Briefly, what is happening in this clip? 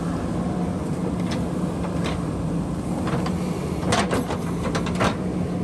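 JCB backhoe loader's diesel engine running steadily under load while its bucket digs into earth and rock, with sharp knocks and clanks scattered through as the bucket strikes stones.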